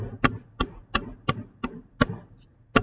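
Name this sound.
hand clapping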